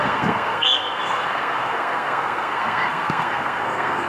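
A single short, shrill whistle blast about a second in, typical of a referee's whistle, over a steady outdoor hiss.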